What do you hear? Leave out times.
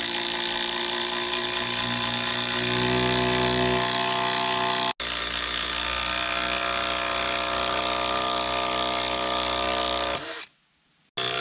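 Power drill driving long screws into timber deck boards, the motor labouring and its pitch shifting as each screw goes in, with a few short breaks between runs.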